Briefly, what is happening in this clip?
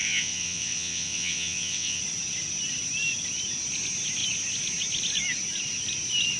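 Many small birds chirping and calling, with short chirps and a few falling notes, over a steady high-pitched insect drone.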